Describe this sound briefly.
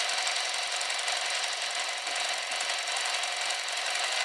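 Electric jigsaw running with its blade stroking in free air, not cutting. Its speed and loudness change.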